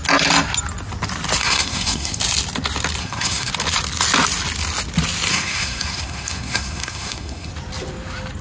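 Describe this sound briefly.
Plastic wrap crinkling and rustling as it is snipped with scissors and pulled off a box of oil pastels, with many sharp clicks and taps.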